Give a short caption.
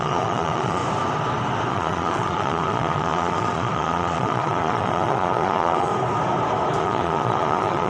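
BTS Skytrain electric metro train running steadily between stations, heard from inside the car: an even rumble and rush of running noise with a steady whine over it.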